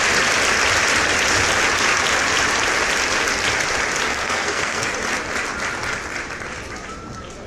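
Crowd applause, a dense patter of many hands clapping, fading gradually and then cutting off to silence near the end.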